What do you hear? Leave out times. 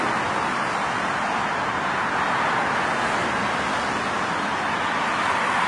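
Steady road and traffic noise.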